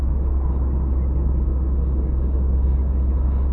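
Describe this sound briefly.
Steady road and engine noise of a car at highway speed, heard inside the cabin, with a deep low rumble.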